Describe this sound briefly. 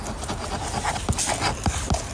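Dogs moving close against a metal wire kennel panel: scattered light clicks and taps.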